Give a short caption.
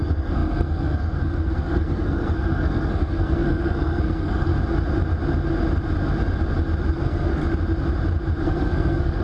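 Steady rush of air through a SkyVenture indoor vertical wind tunnel, heard from inside the flight chamber, with wind buffeting the microphone and a steady low hum from the tunnel's fans underneath.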